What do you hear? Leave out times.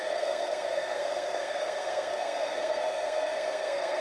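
Embossing heat gun running: a steady blowing hum with no change in pitch as it melts black embossing powder on a puzzle piece.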